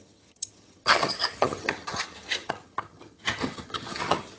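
Small tools and parts being handled and set down on a wooden tabletop. A single click, then from about a second in an irregular run of clicks, knocks and clatters.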